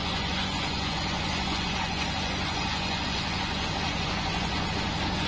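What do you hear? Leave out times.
Vertical bandsaw mill running steadily as a thin Bayur log is fed through the blade, a continuous machine hum under the hiss of the cut.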